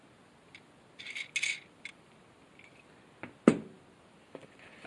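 Hands handling winch parts in their cardboard and styrofoam packing: two short rustling scrapes about a second in, a few light clicks, then one sharp knock past the middle as a part is set down.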